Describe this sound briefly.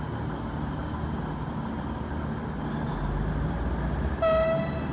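V/Line VLocity diesel multiple units.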